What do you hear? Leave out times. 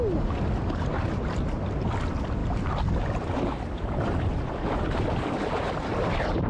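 River rapids rushing over rocks.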